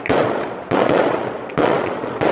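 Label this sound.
fireworks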